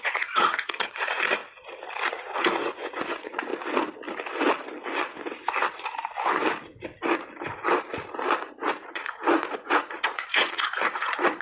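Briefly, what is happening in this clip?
Frozen layered ice sandwich crunched and chewed in big bites.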